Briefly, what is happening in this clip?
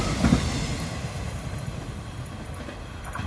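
Korail Class 8200 electric locomotive and Mugunghwa-ho passenger coaches passing close by, wheels rumbling on the rails with a few sharp clicks.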